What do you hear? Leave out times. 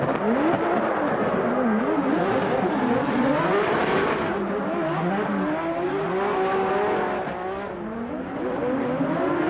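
Two drift cars in a tandem run, engines revving hard, their pitch climbing and falling again and again as the throttle is worked through the slides, over the hiss and squeal of spinning rear tyres.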